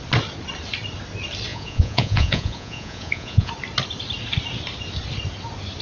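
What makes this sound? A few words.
brick mould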